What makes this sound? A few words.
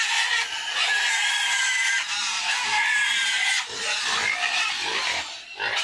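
pig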